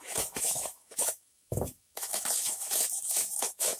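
A cardboard shipping box being handled and opened by hand: short, irregular scrapes and rustles of cardboard and packing tape, with a dull knock a little before halfway and a denser run of scraping in the second half.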